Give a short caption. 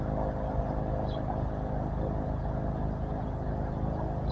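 Cessna Caravan's PT6 turboprop engine idling steadily on the ground: a constant droning hum that does not change in pitch.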